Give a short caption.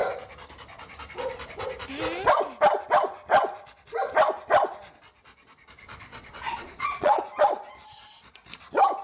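Dogs barking in runs of short, sharp barks.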